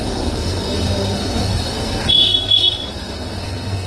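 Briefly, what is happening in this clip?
Steady low rumble of street traffic.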